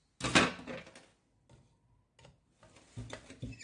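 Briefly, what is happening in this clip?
Hand-tool handling on a room heater's coiled wire element: metal knocks, clicks and scraping as the coil is pressed into the heater bowl.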